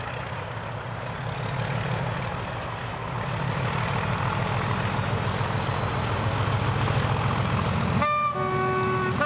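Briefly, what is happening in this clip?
Class 37 diesel locomotive 37425's English Electric V12 engine opened up to full power, its heavy beat growing louder as it approaches.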